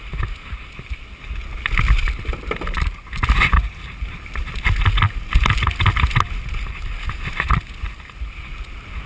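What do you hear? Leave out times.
Mountain bike clattering and rattling as it rides fast downhill over a rough, rocky dirt trail, with rapid knocks from the frame and drivetrain.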